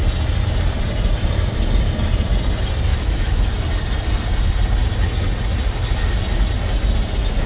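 Escalator running: a steady low rumble with a faint hiss above it.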